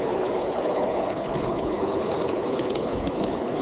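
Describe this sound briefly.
Garden-scale model train running along its track, heard from a car it is pulling: a steady rolling rumble of wheels on the rails.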